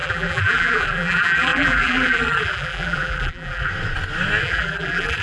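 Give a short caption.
Racing snowmobile engine running hard.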